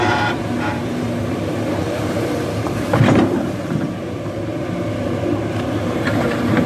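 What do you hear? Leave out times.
Hitachi ZX210 long-arm excavator's diesel engine running steadily with a humming tone while the machine works a coconut trunk with its bucket. Several sharp knocks cut through the hum.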